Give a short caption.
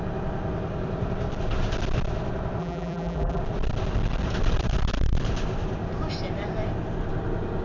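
Mercedes-Benz Citaro city bus engine idling steadily while the bus stands at a stop, with a few brief louder swells of noise along the way.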